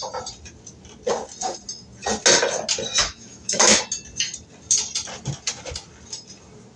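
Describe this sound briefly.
Irregular clicks, rattles and scrapes of the Harbor Breeze Camden ceiling fan's canopy being pressed against the ceiling mount while the spliced wires are pushed up inside it.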